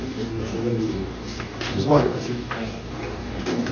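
Low murmured talk among several people around a meeting table, quieter than the main speaker's voice, with a few brief soft rustles.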